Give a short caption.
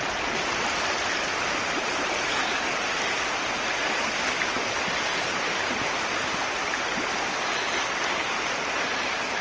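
Steady rush of shallow river water running over rocky riffles.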